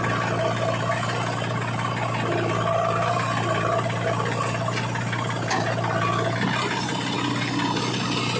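Diesel engines of a Mahindra 265 DI tractor and a JCB 3DX backhoe loader running steadily, with one sharp knock a little past five seconds in.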